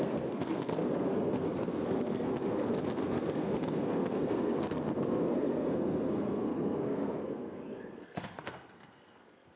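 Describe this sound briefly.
Fireworks display.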